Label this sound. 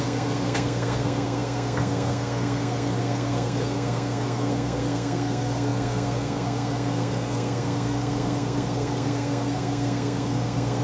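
batter sizzling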